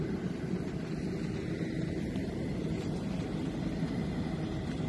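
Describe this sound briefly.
Regional electric train standing at a platform, its onboard equipment giving a steady low hum.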